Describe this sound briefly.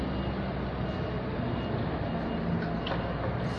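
A steady low engine rumble with a constant hiss over it.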